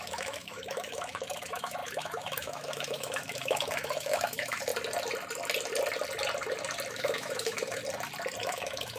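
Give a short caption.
A thin stream of leaking water pours steadily into a water-filled tank and splashes on the surface.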